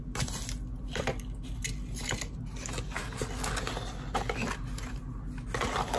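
Light handling noises: scattered soft clicks and rustling of paper packing, growing into a denser crinkling rustle near the end.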